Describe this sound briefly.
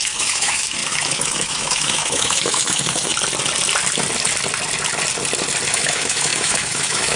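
Water from a garden hose pouring and splashing steadily into a partly filled plastic children's paddling pool.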